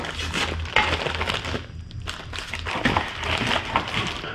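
Plastic kit-part bags crinkling and rustling in irregular bursts as they are handled and moved around.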